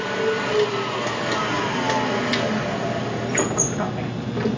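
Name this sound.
stand mixer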